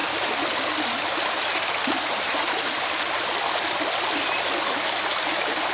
The sound of a river, including some background sounds like birds. The river is medium in size with a good amount of force, but not the most furious river in the world. The water was rushing over stones. Recorded in Australia, and looped in REAPER.
Have a sound request?